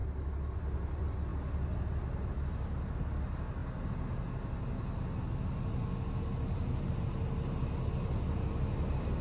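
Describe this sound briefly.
Scania R420's 12-litre six-cylinder diesel engine idling steadily, heard from inside the cab.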